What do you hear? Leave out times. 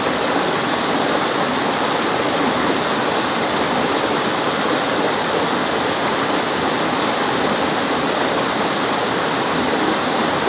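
A small waterfall on a rocky mountain stream spills into a pool, making a steady, unbroken rush of water.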